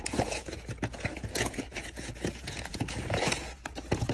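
Plastic packaging crinkling and rustling, with many small clicks and taps, as the parts of a new piston kit are unpacked by hand.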